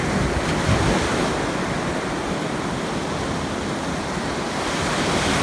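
Sea surf breaking and washing up a sandy beach, a steady wash of noise that swells as waves come in, with wind rumbling on the microphone.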